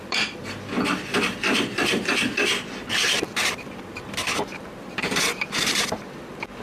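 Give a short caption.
Metal spokeshave shaving a hardwood handle blank, in runs of quick rasping strokes with short pauses between them.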